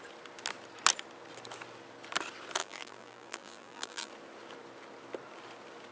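Handling noise: a scatter of sharp clicks and crackles, the loudest about a second in, over a faint steady hum.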